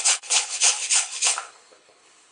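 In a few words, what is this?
grater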